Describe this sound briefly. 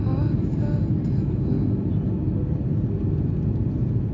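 Steady low rumble of jet airliner cabin noise in flight, the engines and airflow heard through the cabin.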